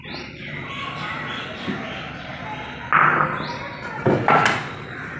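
A metal spoon clinking against ceramic dishes while black pepper powder is added to boiled potatoes. There is one sharp clink about three seconds in and two lighter taps about a second later, over low background hiss.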